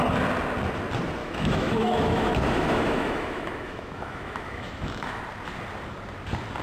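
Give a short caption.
Indistinct voices with a few thuds of bodies and feet on gym mats during an amateur wrestling bout.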